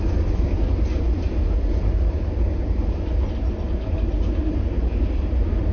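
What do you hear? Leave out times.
Passenger train in motion: a steady low rumble of running on the rails, with a few faint clicks.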